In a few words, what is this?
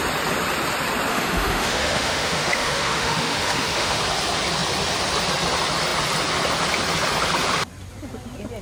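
stream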